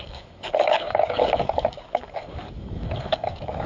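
Water splashing close by in a quick run of short bursts for about a second and a half, then a lower, steadier rubbing noise.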